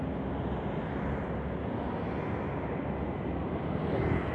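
Steady road traffic noise from a busy street, with cars and motorcycles passing.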